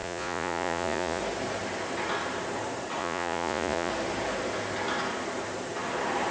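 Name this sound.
rowing machine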